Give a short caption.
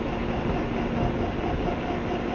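Quad bike running at a steady speed while riding, a constant engine hum over wind and road noise.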